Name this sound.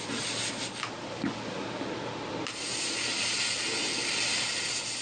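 lighter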